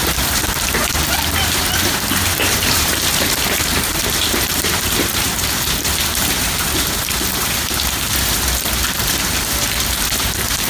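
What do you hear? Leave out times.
Steady rain falling on wet paving stones: an even hiss with many sharp little drip and splash ticks scattered through it.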